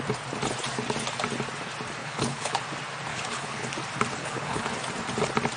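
Bicycle tyres rolling over an unpaved gravel path, with irregular crunching clicks from the loose stones, several a second, over a steady rolling noise.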